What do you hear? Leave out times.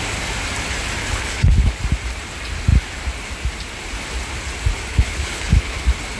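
Hard rain falling steadily as a continuous hiss, with irregular dull low thumps scattered throughout.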